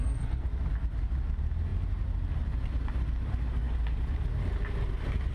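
Car engine and road noise as the car rolls slowly in a queue, heard from a camera mounted on the car's outside bodywork: a steady, heavy low rumble.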